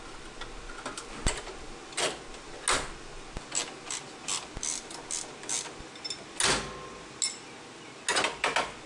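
Sharp metal clicks and clanks of a skid steer's steel-mesh engine grille being handled and set into its frame, with a louder clunk about two-thirds of the way through and a few more near the end.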